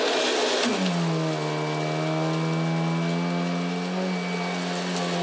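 Kirby Ultimate G upright vacuum cleaner running at full power with its brush roll on carpet. About half a second in, its motor pitch drops and settles into a steady lower hum.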